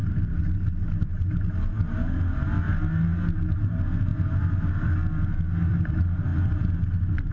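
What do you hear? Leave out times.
BMW M3 rally car's engine and drivetrain running at speed, heard from inside the stripped, roll-caged cabin along with road noise. The sound is loud and steady, its pitch rising and falling only slightly.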